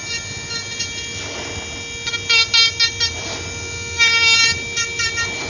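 High-speed electric podiatry drill, running at about 30,000 RPM with a small burr, whining steadily. Several brief, louder bursts come as the burr is tapped lightly against the toenail tip and skin.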